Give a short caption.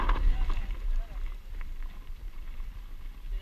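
Mountain bike riding down a dirt forest singletrack: a steady low rumble of wind on the camera microphone and tyres on the trail.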